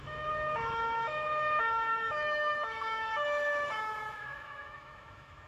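French two-tone emergency-vehicle siren alternating between two notes about twice a second. It swells about half a second in as the vehicle goes by, then fades away over the last couple of seconds, over a low traffic rumble.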